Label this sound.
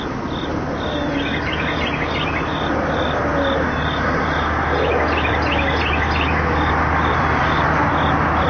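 cricket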